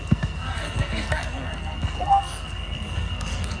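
Water sloshing and slapping in a swimming pool as people wade and move their arms through it, with a few short splashes over a steady low hum.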